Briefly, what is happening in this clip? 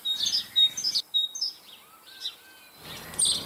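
Small garden songbirds chirping and twittering: a steady run of short, high repeated chirps, with stretches of lower, rapid twittering.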